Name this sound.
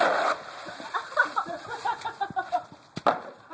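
water splash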